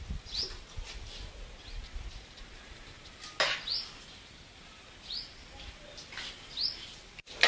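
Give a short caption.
Steel spoon scraping and clinking against a steel pot as thick cooked pumpkin mash is scooped out onto a plate of flour.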